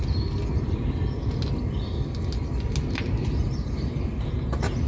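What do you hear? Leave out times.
Outdoor ambience: a steady low rumble of wind on the microphone, with a few faint bird chirps and occasional light clicks.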